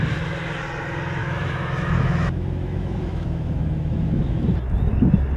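AS90 155 mm self-propelled gun on the move: its V8 diesel engine runs steadily as the tracked hull drives along. The sound changes abruptly about two and a half seconds in, losing much of its higher hiss and clatter.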